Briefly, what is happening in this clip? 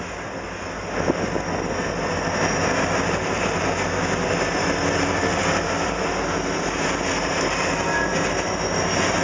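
Buffalo & Pittsburgh Railroad diesel-electric locomotives rolling slowly past close by with their engines running steadily.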